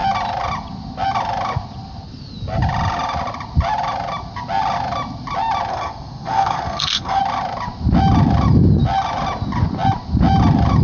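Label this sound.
goose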